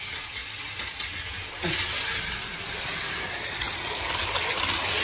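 Several motorised toy Shinkansen trains running on plastic track: the small motors and wheels make a steady whirring rattle that gets louder about one and a half seconds in.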